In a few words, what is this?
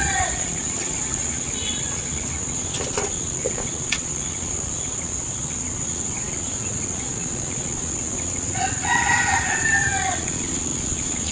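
rooster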